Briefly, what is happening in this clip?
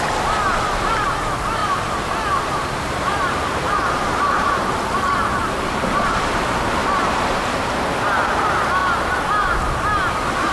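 A flock of birds calling: many short, overlapping calls that rise and fall in pitch, over a steady low rumble.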